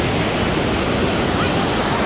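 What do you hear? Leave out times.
Ocean surf breaking on a sandy beach in a steady wash of noise, with wind rumbling on the microphone.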